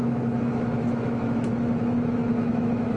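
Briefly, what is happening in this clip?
Volvo B9TL double-decker bus heard from inside the passenger saloon while under way: a steady whining engine and drivetrain note, the 'hoovering' sound.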